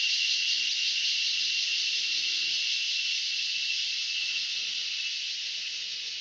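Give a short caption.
Continuous shrill, pulsing chorus of forest insects, with a steady high ringing note.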